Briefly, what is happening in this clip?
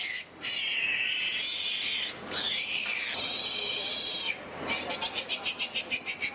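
A piglet squealing loudly while held in a person's hands.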